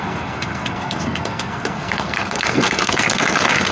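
Audience applauding outdoors. Scattered claps begin about halfway through and build into steady clapping by the end.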